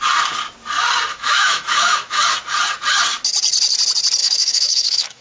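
Hacksaw cutting through a short ring of PVC pipe clamped in a vise, in even back-and-forth strokes of about two a second. About three seconds in it changes to a quicker, steadier, higher rasp, which stops short about a second before the end.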